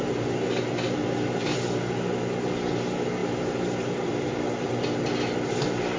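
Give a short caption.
Steady hum of an industrial sewing machine's motor running idle, with occasional soft crinkles of a plastic sheet being handled.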